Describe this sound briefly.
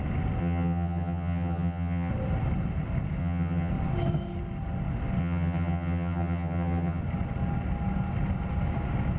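Inside a Pesa Dart ED161 electric multiple unit running at speed: a steady rumble of wheels on rail.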